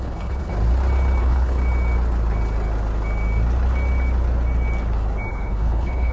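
A vehicle's reversing alarm beeping steadily, a little more than once a second, over a steady rushing noise and a low rumble that swells about half a second in and eases near the end.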